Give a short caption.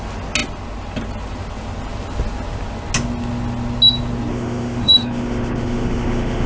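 Short high-pitched confirmation beeps from a Smeg electric oven's touch control panel, about eight of them at uneven intervals, each one a press of the plus button as the cooking time is set.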